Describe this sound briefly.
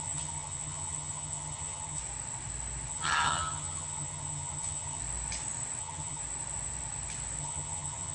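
A steady high-pitched chorus of insects, unbroken for the whole stretch, over a low steady rumble.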